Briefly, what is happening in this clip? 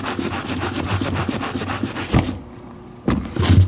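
Stiff-bristled hand brushes scrubbed rapidly back and forth against the leather lining inside a baseball glove, working sand and dirt loose.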